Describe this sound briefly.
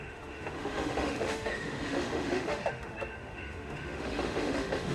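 Railroad passenger cars rolling past close by at track level, their wheels clacking over the rail joints.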